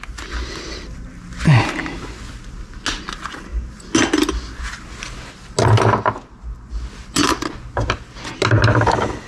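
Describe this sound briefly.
Small steel-cased microwave motors being pried apart with a screwdriver and pliers to salvage their copper: irregular metallic clicks, scrapes and clinks, with a few sharper knocks of parts striking metal or dropping into a bucket.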